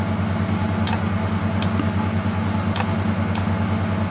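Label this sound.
computer mouse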